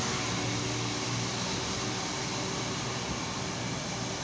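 Bus engine running steadily with tyre and road noise, heard from inside the moving bus, with a steady low hum throughout.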